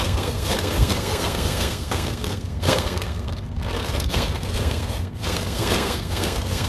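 Black plastic trash bag stuffed with newspaper crinkling and rustling as it is handled, with irregular crackles.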